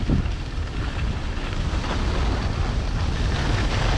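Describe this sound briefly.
Wind buffeting the microphone while skiing downhill, with skis scraping across packed snow that swells into a louder hiss several times during turns.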